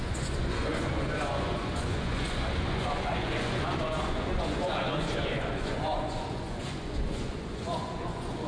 三義天后宮, Miaoli County - In the temple
Community people are practicing traditional dragon dance, traffic sound, Binaural recordings, Sony PCM D100+ Soundman OKM II